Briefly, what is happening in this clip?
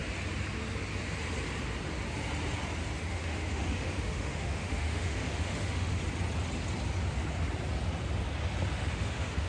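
Steady road traffic noise: the rumble and tyre hiss of cars passing on a busy city avenue.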